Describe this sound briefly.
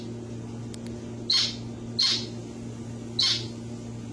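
Zebra finches calling: short, sharp calls, singly or two or three in quick succession, in three bouts over a steady low hum.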